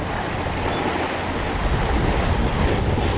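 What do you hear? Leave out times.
Sea waves washing on the rocks, with wind buffeting the microphone.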